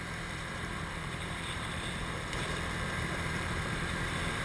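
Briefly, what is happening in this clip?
Side-by-side UTV driving along a gravel trail: engine running steadily under road and tyre noise.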